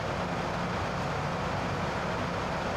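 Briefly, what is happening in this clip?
Steady hum inside an MTR M-Train car standing at a platform with its doors closed, its onboard equipment running at an even level with a low drone underneath.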